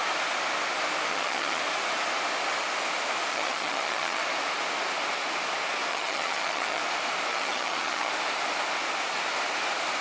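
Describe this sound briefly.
Artificial waterfalls spilling over stepped rock ledges into a lagoon: a steady, even rush of falling water.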